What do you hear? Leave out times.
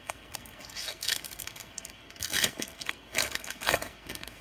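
Foil wrapper of a 2019 Topps Opening Day card pack being torn open and crinkled by hand.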